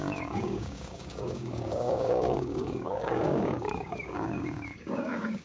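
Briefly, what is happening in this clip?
Lions snarling and roaring without a break in an aggressive fight, lionesses facing off against a male lion.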